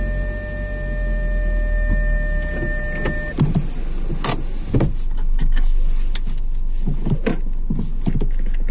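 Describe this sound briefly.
Inside a car stopped in traffic.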